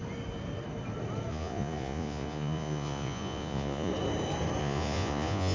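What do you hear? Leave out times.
Siemens Combino trams running on street track.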